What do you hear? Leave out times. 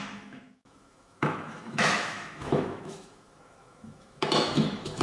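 Wooden marble-run pillars and track pieces being set down on a wooden table and pushed into green plastic holders: a string of about ten sharp wooden knocks and clacks, each ringing on briefly.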